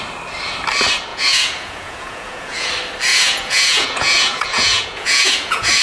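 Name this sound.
bird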